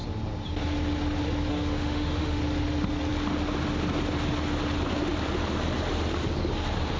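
Floodwater gushing out of a pickup truck's cab through the opened driver's door and splashing onto the ramp, starting about half a second in. Under it runs the steady low hum of the tow truck's engine, with a steady whine that stops about two-thirds of the way through.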